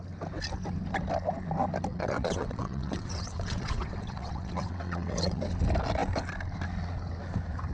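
Irregular splashes and knocks as bare feet and swim fins kick and slap in the sea water beside an inflatable paddleboard while the fins are pulled on, over a steady low hum.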